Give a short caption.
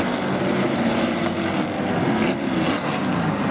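Engines of Pro Truck race trucks running at speed around a short oval track, with the pitch rising and falling as trucks go by.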